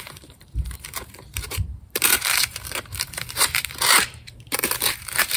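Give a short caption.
A blade sawing through a thick foam board, a scratchy tearing rasp of quick back-and-forth strokes in several spells.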